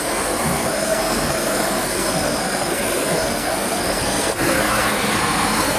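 A Kmart 2000 W vacuum cleaner runs steadily while its floor head is pushed over carpet.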